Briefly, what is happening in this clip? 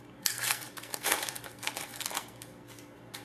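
Foil trading-card pack wrapper crinkling and rustling in the hands, with cards sliding against each other as they are pulled out and handled. The rustling comes in irregular bursts.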